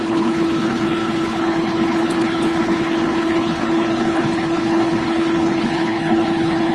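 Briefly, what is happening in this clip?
Steady hum of laboratory equipment: a constant mid-pitched tone with fainter higher tones over a light hiss.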